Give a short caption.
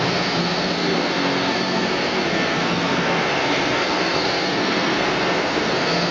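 Steady machinery noise of a running French fries production line: motors, conveyors and processing tanks running together, with a faint high whine that comes and goes.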